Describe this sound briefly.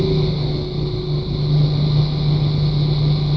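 Electric potter's wheel motor humming steadily while a clay cup is thrown on it.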